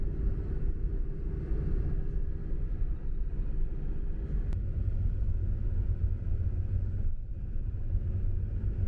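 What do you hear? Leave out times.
Bus engine and road noise heard from inside the coach cabin while it drives along the highway: a steady, loud low rumble.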